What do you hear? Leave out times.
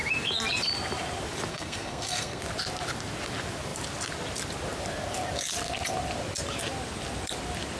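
Crisp bites and chewing into a juicy star fruit (carambola), a few sharp crunches.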